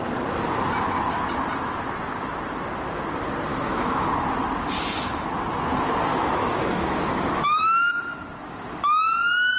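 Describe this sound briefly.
Scania 94D fire engine pulling out with its diesel engine running.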